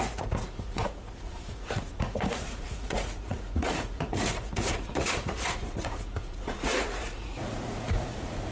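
Irregular taps and knocks of tools and hands working on a bakery counter, coming in quick uneven clusters, with one sharper knock near the end.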